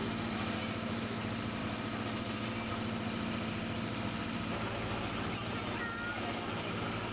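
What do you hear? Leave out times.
Passenger ferry's engine running steadily underway, a loud constant drone, with water rushing past the hull.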